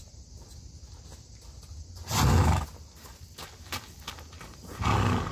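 Saddled horse moving around on a lunge line over gravel, its hoofbeats faint. Two loud, low bursts of noise come about two and four and a half seconds in, the first the louder.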